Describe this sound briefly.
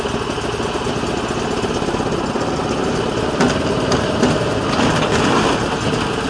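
Rail vehicle's engine running steadily as it rolls slowly along yard track.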